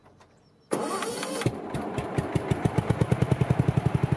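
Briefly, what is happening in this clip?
A few faint knocks and rustles.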